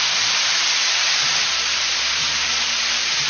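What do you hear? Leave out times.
Artificial waterfall splashing steadily onto the ground below.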